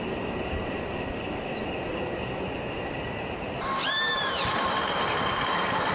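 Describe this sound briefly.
Steady background hiss with faint high chirps.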